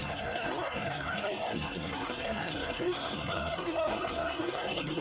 Hare Kristna Temple, 1189 Church Street Pretoria, Sunday Night
The high point of the Sunday programme at the Hare Krishna Pretoria temple in South Africa.